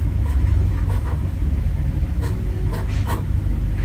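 A few light, sharp clicks of fingertip taps on a smartphone touchscreen, spaced irregularly over a steady low background hum.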